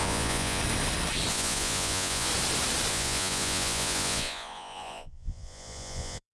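Small 3D-printed, bronze-infused heat-sink rocket engine on a test stand: it lights with a sudden bang, then fires with a loud steady rushing hiss that grows louder about one and a half seconds in. After about four seconds the engine shuts down and the noise falls to a fainter hiss, with a click near the end.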